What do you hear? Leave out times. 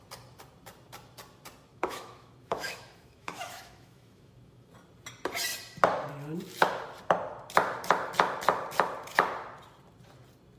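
Chef's knife chopping carrot, celery and onion on a plastic cutting board: uneven single knife strikes.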